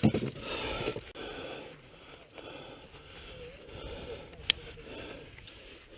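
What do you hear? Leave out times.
An ice climber breathing hard.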